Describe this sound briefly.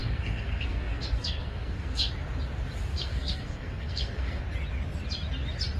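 Small songbirds chirping, with short high calls scattered throughout.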